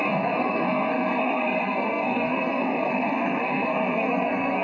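Loud, steady static-like hiss with faint steady tones running through it, unchanging throughout.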